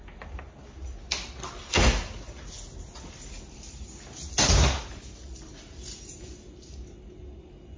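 Closet doors shutting twice, each a loud thud: once about two seconds in and again about two and a half seconds later.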